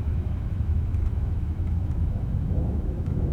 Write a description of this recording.
sizzling noise of a reed screen fence, local trains and the distant snow absorbed drone of traffic, january 2014